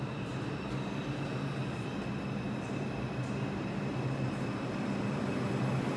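New York City subway train pulling into an underground station and running past the platform: a steady rumble of wheels and motors with a faint high whine, growing gradually louder.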